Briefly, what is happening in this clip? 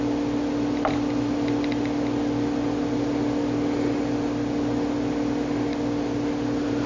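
Steady electrical hum over faint hiss.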